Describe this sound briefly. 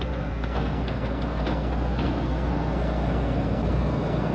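Skid-steer loader engine running steadily at close range, with a few faint clicks.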